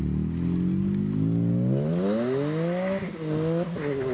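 BMW E46 M3's straight-six, fitted with a Rogue Engineering El Diablo aftermarket exhaust, accelerating hard away. The engine note rises steeply, drops sharply about three seconds in as it changes up a gear, then climbs again.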